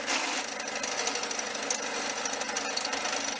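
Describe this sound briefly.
John Deere STX30 riding mower running while being driven, with a clattering knock from its drivetrain, the sound of a bad transmission. Irregular sharp knocks sound over the engine, and a thin high whine comes and goes.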